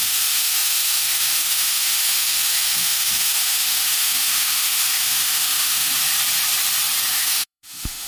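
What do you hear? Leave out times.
Chopped cabbage and potatoes sizzling in hot tempered oil in a kadhai, with a few light spatula knocks.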